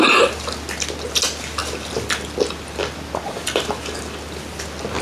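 Close-up eating sounds of crab meat: a loud burst of mouth noise right at the start, then scattered wet smacks and small clicks of chewing.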